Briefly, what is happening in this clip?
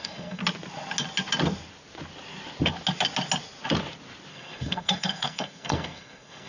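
Ratcheting hand pipe threader cutting threads on a pipe held in a vise.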